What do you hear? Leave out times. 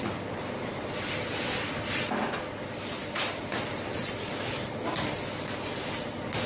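Irregular wooden knocks and scrapes of a long wooden baker's peel working loaves out of a bakery oven and onto a stone counter. There are about nine short knocks.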